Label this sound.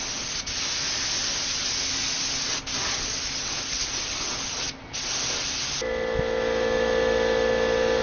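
spray gun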